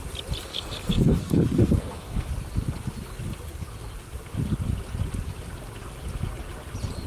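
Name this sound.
bird chicks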